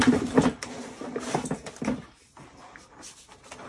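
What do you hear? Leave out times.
Flexible drain-cleaning shaft being pulled and fed by hand through the plastic drum of a Ridgid K9-204 machine, its sheath scraping, rustling and clicking against the drum.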